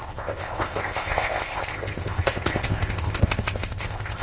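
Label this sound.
lake water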